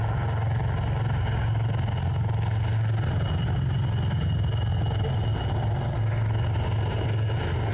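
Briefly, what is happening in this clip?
Royal Navy AgustaWestland Wildcat helicopters flying low, their rotors and turboshaft engines giving a loud, steady drone with a constant low hum.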